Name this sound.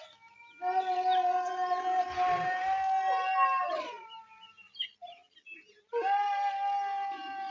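animal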